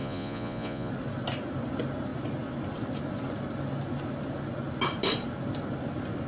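A metal fork scraping and clicking against a frying pan while meat patties are turned, with light clinks here and there. About four and a half seconds in come two sharp, louder clinks close together as the fork is set down on a plate; a low steady hiss runs underneath.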